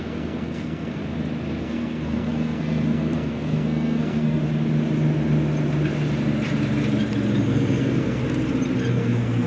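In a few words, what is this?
truck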